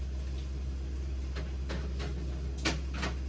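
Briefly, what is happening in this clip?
Steady low rumble of a kitchen stove area while a pot of water heats on a gas hob.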